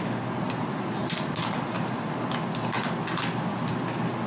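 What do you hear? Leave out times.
Scattered light clicks and crackles, about ten in all, coming irregularly and some in quick pairs.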